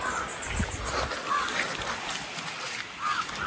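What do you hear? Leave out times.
Birds calling outdoors: several short, arching calls come a few at a time over a faint background hiss and low rumble.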